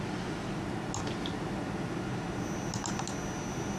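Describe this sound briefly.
Scattered key presses on a computer keyboard, about nine sharp clicks at uneven intervals.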